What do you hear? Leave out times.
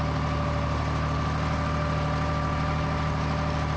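Deutz 5206 tractor's air-cooled three-cylinder diesel running steadily under load, heard from inside the cab.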